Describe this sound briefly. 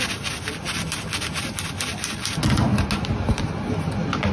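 Furikake flakes being shaken from a small packet onto rice in a plastic lunch container: faint rapid light clicking and rustling.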